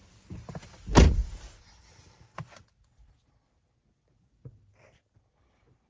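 Car door shutting with one heavy thump about a second in, heard from inside the cabin, followed by a few light clicks and knocks.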